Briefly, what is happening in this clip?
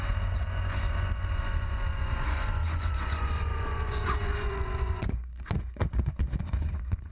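Onboard sound of a Sonic 185 remote-control plane: its motor and propeller whine falls slowly in pitch over heavy wind rumble on the GoPro as the plane comes down low.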